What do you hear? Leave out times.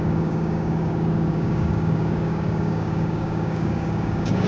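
Boat engine running steadily at a constant pitch, heard on board the moving boat.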